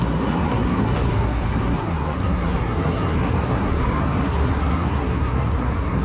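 City street traffic: a steady wash of passing cars and road noise.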